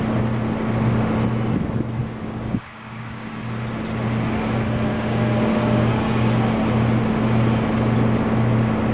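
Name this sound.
background hum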